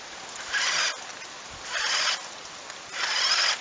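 Radio-controlled Polaris 800 RUSH Pro R model snowmobile throwing up snow with its track in three short bursts of hiss, each about half a second long.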